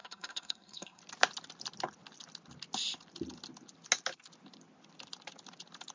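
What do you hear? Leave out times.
Eating sounds close to the microphone.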